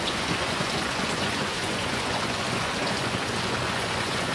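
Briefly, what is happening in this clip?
Steady rain falling: an even hiss of countless drops.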